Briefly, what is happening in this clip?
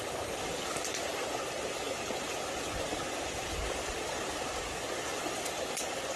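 Cleaver blade knocking sharply on a wooden chopping board as it cuts through strips of cured pork belly.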